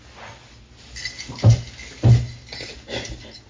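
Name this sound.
thump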